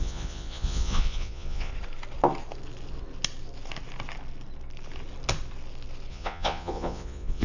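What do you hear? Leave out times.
Plastic packaging crinkling and tearing as it is opened by hand, with many sharp clicks and knocks throughout.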